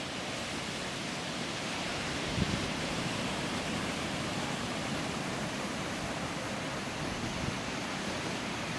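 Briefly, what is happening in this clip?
Ocean surf breaking on a sandy beach.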